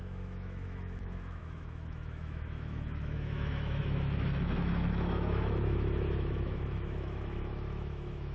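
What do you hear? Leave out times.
A motor vehicle passing by.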